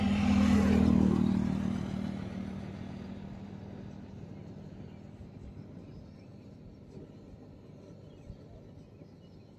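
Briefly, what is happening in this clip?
A motor vehicle passing by.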